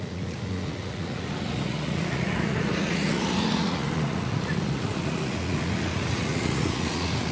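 Road traffic with motorcycles passing close by, their engines running as a steady low hum that swells a couple of seconds in.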